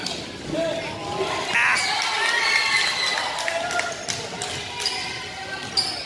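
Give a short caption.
Basketball being dribbled on a hardwood gym floor, the knocks echoing in the hall over the murmur of spectators' voices.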